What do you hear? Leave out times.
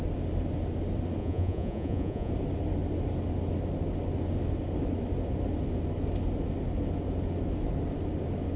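A car's engine and tyres on the road, heard from inside the cabin as a steady low rumble with an engine drone.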